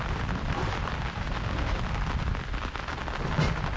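Steady rain falling, a dense patter of drops with a strong low rumble underneath.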